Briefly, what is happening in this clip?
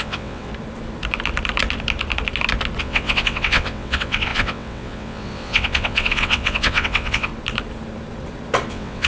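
Typing on a Drevo Gramr 84 mechanical keyboard fitted with linear Kailh Box Dark Yellow switches lubricated with a mix of Permatex and Steren lim-lub: keys clacking in quick runs of strokes with short pauses between them.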